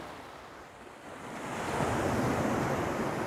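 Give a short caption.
Sea waves breaking and washing over a rocky pebble shore. The rush swells and fades in slow surges.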